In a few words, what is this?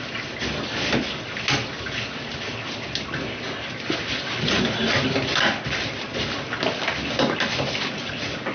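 clatter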